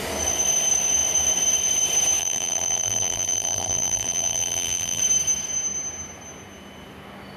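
E7 series Shinkansen train pulling out of a station and passing close by: a steady rumble of the moving cars with a thin high whine over it. The noise drops off about five and a half seconds in as the last car clears.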